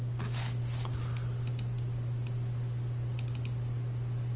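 Scattered sharp clicks of a computer keyboard and mouse, about seven in all, a few in quick pairs and triplets, over a steady low electrical hum, with a brief soft rustle near the start.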